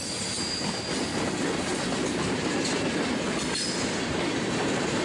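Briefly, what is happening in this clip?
Freight train's boxcars and tank cars rolling past: a steady rumble of steel wheels on rail, with faint high wheel squeal coming and going and scattered clicks as wheels cross rail joints.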